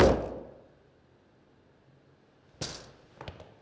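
A costumed mascot's gloved hands slamming down on a wooden conference table: one hard slam just after the start that rings out for about half a second, then a lighter thump and a couple of soft knocks near the end.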